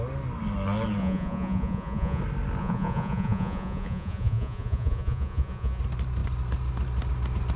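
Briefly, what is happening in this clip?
Snowmobile engine revving up and down as a sled rides up and slows.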